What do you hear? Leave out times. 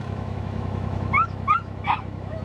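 Narrowboat diesel engine running.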